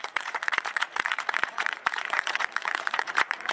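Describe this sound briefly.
An audience applauding, with many hands clapping in a dense, irregular patter.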